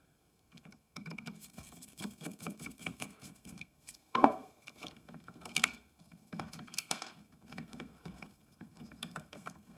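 Screwdriver working screws out of a cordless vacuum's plastic housing, with small clicks and rattles of the plastic parts being handled, and a couple of sharper knocks around the middle.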